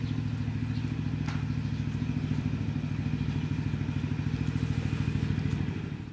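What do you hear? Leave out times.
Yamaha Aerox scooter engine running steadily with an even, fast pulse and an unchanging pitch.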